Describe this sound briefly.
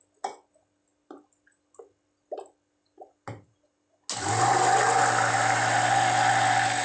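A few light taps and clicks.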